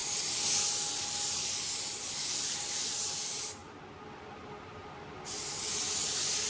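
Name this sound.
spray gun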